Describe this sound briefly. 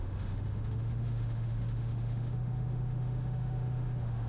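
1991 Chevrolet Corvette C4's 5.7-litre V8 running while the car is driven, over steady road and wind noise.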